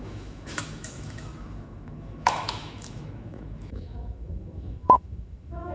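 A few short clicks, then one sharp, loud pop about five seconds in.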